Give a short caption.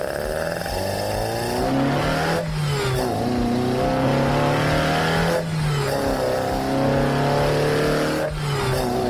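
Toyota 4A-GE Blacktop 20-valve 1.6-litre four-cylinder breathing through individual throttle bodies and open trumpets, heard at the intake trumpet while driven at part throttle. The intake note climbs and falls back.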